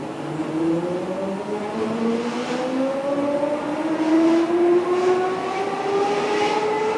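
Traction drive of a DB class 472 S-Bahn electric train whining as the train pulls away and accelerates, heard from inside the passenger car; several tones climb steadily in pitch together and grow slowly louder.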